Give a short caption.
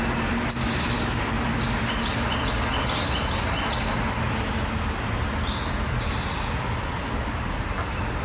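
Outdoor background noise, a steady low hum.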